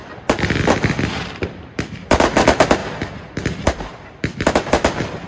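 Argento Hermes Pyroshow 2000 firework battery firing: quick runs of sharp bangs in rapid succession, with crackling between the volleys.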